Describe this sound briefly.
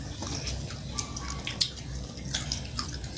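Children chewing and crunching raw cucumber slices, with scattered wet clicks and smacks as the watery slices are picked out of the bowl and eaten. A steady low hum runs underneath.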